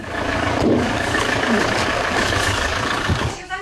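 A vehicle engine running steadily, an ambulance pulling up, with a thin steady whine over it. There is a single knock about a second in, and the engine sound fades just before the end.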